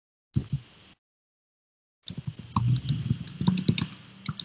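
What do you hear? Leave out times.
Typing on a computer keyboard: two brief bursts of keystrokes.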